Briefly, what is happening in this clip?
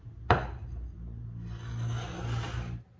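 Kitchen preparation sounds: stretches of rustling and scraping.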